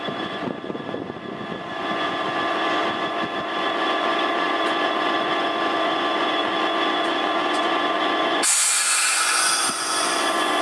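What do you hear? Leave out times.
Class 66 diesel locomotive's two-stroke V12 engine idling with a steady note.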